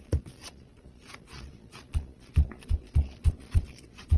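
Hands pressing and patting a paper towel down onto an inked stencil on a tabletop. There is one soft low thump near the start, then a quick run of dull thumps, about three a second, from about halfway through.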